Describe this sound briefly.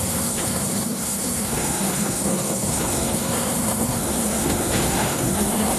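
Water running from a shower hose over a wet poodle's coat and splashing into a grooming tub.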